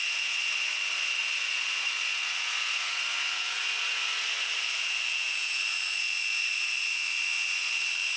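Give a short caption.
Homemade friction welder running: a motor-spun metal rod grinding against a stationary rod in steady, loud friction.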